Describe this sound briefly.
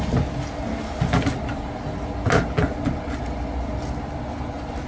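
Asparagus spears being handled at a kitchen counter.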